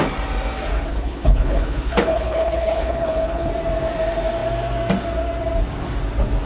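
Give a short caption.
Fadal CNC vertical machining center running an empty program and returning home: several clicks and knocks.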